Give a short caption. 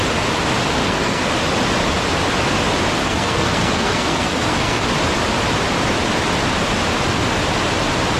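Fast, high river rushing over rapids: a loud, steady roar of water.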